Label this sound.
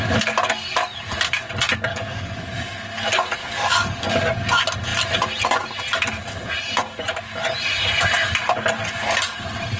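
wind noise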